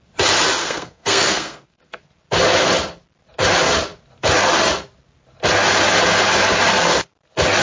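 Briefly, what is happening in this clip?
A Homgeek countertop blender grinding raw brown rice with tofu into batter: after a few knocks and clicks, the motor is pulsed in about eight short bursts.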